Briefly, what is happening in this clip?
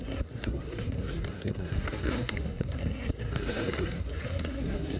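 Mountain bike descending a rough dirt and rock trail, heard from a camera mounted on the rider: steady wind buffeting and tyre rumble, with frequent rattles and knocks from the bike over roots and stones.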